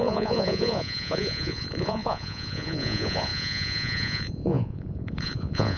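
Spinning reel's drag buzzing in a steady high whine as a hooked fish pulls line against the bent rod. It cuts out about four and a half seconds in and starts again briefly near the end, with short wordless exclamations from the angler over it.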